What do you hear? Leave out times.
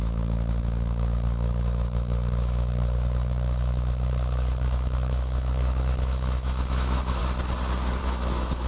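Fiat 500 Abarth's turbocharged 1.4-litre four-cylinder cruising at low revs, heard from inside the cabin: a steady low exhaust drone through a catless downpipe and Ragazzon cat-back twin-muffler exhaust.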